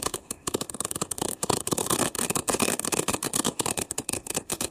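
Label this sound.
firework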